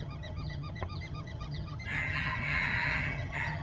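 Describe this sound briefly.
Farmyard birds calling.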